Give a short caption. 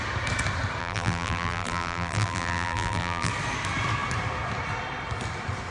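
Basketballs being dribbled on a hardwood gym floor: irregular, quick bounces one after another over a steady low hum.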